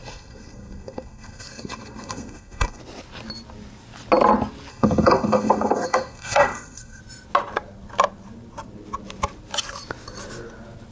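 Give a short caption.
Molded plastic crate rails and corner connectors being handled, knocked against each other and the tabletop, and pushed into their sockets.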